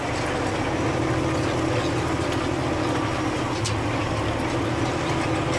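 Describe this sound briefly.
Valtra Versu T213 tractor's six-cylinder diesel running steadily under load, pulling a five-furrow reversible plough.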